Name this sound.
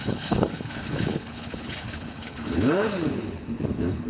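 motorcycle engine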